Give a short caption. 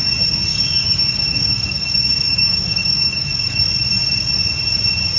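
Steady high-pitched whine of insects, typical of a cicada chorus, holding one unbroken tone.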